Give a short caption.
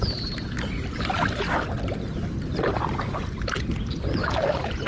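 Kayak paddling: a double-bladed paddle dipping and pulling through calm water.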